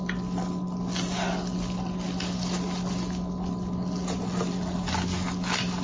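Scissors snipping through a king crab leg's shell: a few faint, scattered snips and clicks, over a steady low hum.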